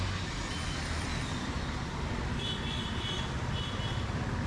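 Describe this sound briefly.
Steady road traffic passing: scooters, motorbikes and cars running by, with tyres hissing on the rain-wet road.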